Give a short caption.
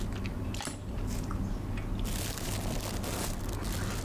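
Close-up eating sounds of a seafood boil eaten by hand: shells and pieces pulled apart, sticky sauce on fingers, and bites and chewing.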